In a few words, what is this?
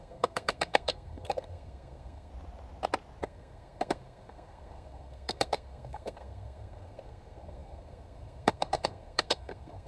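hammer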